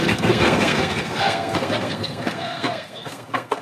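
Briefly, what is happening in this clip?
Wooden furniture dragged and shoved across the floor.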